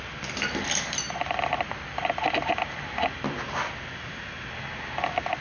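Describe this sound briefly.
Hands handling and pinning swim fabric: short spells of rustling and small sharp clicks, several times over with quiet between.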